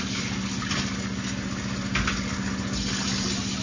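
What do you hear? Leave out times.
Kitchen tap running into a sink as peeled potatoes are rinsed under it by hand.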